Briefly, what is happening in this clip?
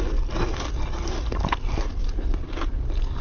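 Close-miked crunching of hard frozen ice: teeth biting and chewing through blocks of flavoured ice in a continuous, dense run of sharp cracks and crunches.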